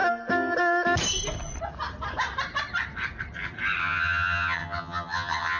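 A short tinkling tune that cuts off about a second in, followed by rapid high-pitched cackling laughter with a long shrill shriek in the middle.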